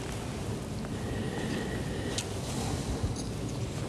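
Steady low rumble and hiss of room background noise, with a few faint clicks and rustles.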